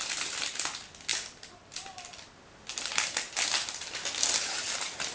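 Clear plastic bag of a model kit crinkling as it is opened and handled: two spells of rustling, with a short pause of about a second between them.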